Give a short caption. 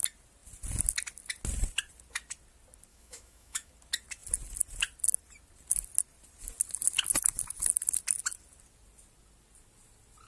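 Java sparrows moving about in a fleece blanket and cloth bag: scratchy rustling and clicking of claws on fabric, with a few soft thumps.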